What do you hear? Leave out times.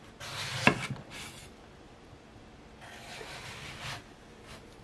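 Kitchen knife cutting eggplant and green peppers on a wooden cutting board.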